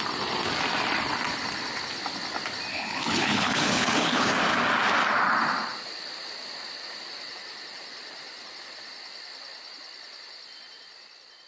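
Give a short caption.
Tesla Model S electric car passing on a tarmac road.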